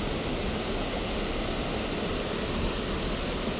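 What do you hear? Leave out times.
Steady rushing of water pouring through a river spillway.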